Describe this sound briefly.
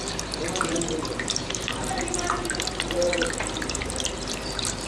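Water trickling and splashing steadily down a small tabletop decorative waterfall fountain into its basin, full of fine drips.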